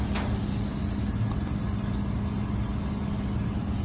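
Steady low machinery hum with a constant drone and a rumble underneath, from running equipment near the engine fan cooler. A brief handling knock about half a second in.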